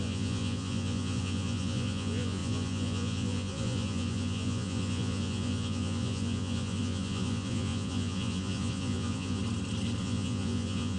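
Turbocharged LS V8 of a Chevy SS truck idling steadily through its freshly fabricated stainless single-into-dual exhaust, warming up after a cold start.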